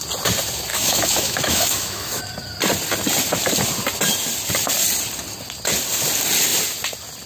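Dodos, a pole-mounted steel chisel, chopping into the frond stalks of a low oil palm: several sharp cutting strikes at uneven intervals, with rustling and scraping of the stiff palm fronds between them.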